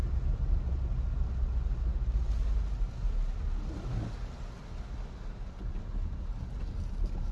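Toyota Corolla driving over a wet dirt track, heard from inside the cabin: a steady low rumble of tyres and engine with rain on the windscreen, easing a little about halfway through.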